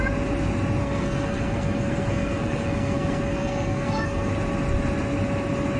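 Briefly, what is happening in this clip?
Outdoor background sound: a steady hum.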